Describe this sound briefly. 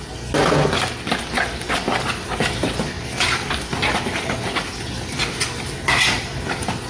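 A fork clinking and scraping against a bowl as it stirs milk into beaten eggs with chopped vegetables.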